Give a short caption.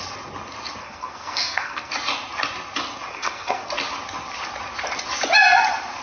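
A litter of four-week-old American bully puppies eating raw ground beef from a steel bowl: wet licking and chewing with small clicks.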